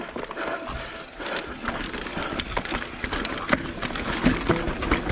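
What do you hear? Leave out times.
Giant Trance 27.5 full-suspension mountain bike rolling down a rough dirt trail: tyre noise on dirt and rock with a steady clatter of chain and frame rattle and many small knocks.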